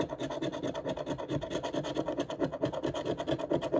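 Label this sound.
scratch-off ticket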